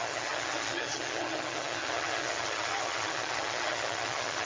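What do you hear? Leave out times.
Turbocharged diesel pulling tractor's engine running loud in an arena.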